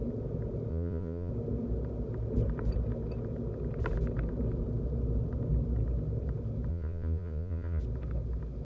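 A car driving, a steady low rumble of engine and tyres on the road, with a few light clicks and rattles scattered through it.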